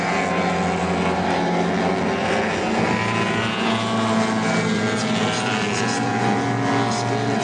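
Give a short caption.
Engines of large radio-controlled model aircraft running steadily at speed, the pitch rising and falling as the models pass.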